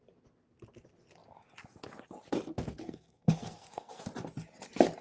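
A large cardboard shipping box being handled and set down on the floor. Cardboard rustles and scrapes among scattered knocks, loudest about three and a half seconds in, with a sharp knock near the end.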